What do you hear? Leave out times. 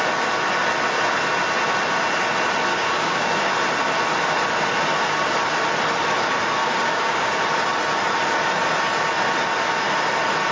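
Colchester Master 2500 centre lathe running steadily while turning a shoulder on a bolt blank: a constant whine with a hiss of cutting.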